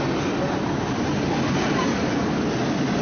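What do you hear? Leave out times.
Double-stack container well cars of a CSX intermodal freight train rolling past at speed close by, a steady, unbroken noise of steel wheels running on the rails.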